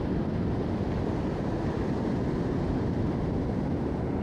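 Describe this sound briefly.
Ocean surf breaking and washing up over the sand, with wind buffeting the microphone as a steady low rumble.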